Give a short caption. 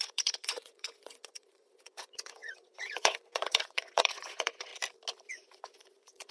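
Paper shopping bags and packaging being handled: rustling and crinkling, with many small clicks and light knocks as things are moved around on cupboard shelves.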